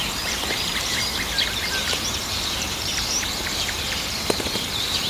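Small songbirds chirping and singing over a steady outdoor hiss. Two faint clicks, one past the middle and one near the end.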